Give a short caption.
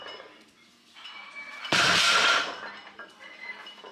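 Loaded barbell with Eleiko plates set down on the gym floor between sumo deadlift reps.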